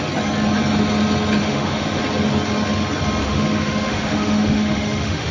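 Beverage display fridge's compressor running with a steady low hum, the system cooling again after its refrigerant recharge.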